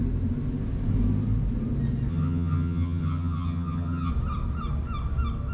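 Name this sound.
gull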